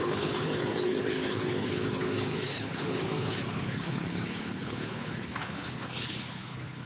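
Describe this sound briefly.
A passing motor vehicle's engine running steadily.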